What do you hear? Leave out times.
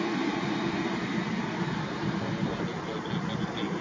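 Boeing 787-8 Dreamliner's jet engines running steadily at low power as the airliner rolls out after landing, a continuous rumbling hum.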